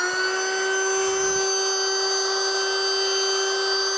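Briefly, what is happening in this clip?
DeWalt DCW600B cordless trim router mounted in a router table, running with a steady high whine while cutting birch plywood.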